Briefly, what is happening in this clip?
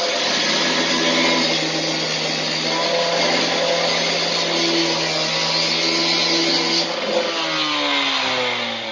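Gas-powered cut-off saw with an abrasive disc cutting through a rusty steel I-beam at full throttle.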